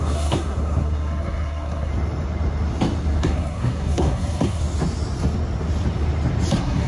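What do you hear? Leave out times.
A ScotRail HST formed of Class 43 power cars and Mark 3 coaches rolls past over rail joints and pointwork, its wheels clicking irregularly over a low rumble.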